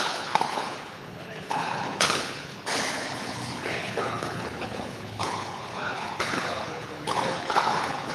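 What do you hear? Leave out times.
Pickleball paddles hitting a hard plastic ball during a doubles rally: sharp pops at irregular intervals, some close together in quick exchanges. Voices of players and people nearby talk throughout.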